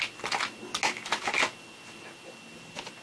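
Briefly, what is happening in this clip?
Plastic battery-pack casing and a plastic bit case being handled on a workbench: irregular clicks, taps and rattles in clusters.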